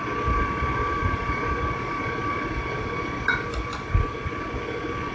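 Electric stand mixer running with its flat beater creaming butter, cream cheese and sugar: a steady motor whine. One sharp click about halfway through, with a couple of faint ticks just after.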